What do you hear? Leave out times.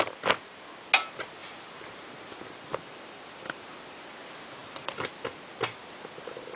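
Hotpoint Ultima WT960 washing machine clicking as its fast-spin programme starts.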